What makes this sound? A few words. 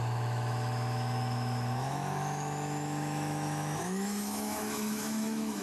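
diesel truck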